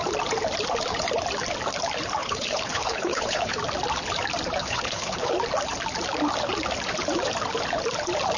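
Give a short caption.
Brook babbling steadily: water trickling and gurgling, with a constant stream of quick little bubbling notes.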